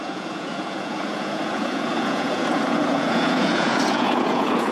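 Steady engine and road noise of a passing vehicle, swelling to its loudest about four seconds in and easing off near the end.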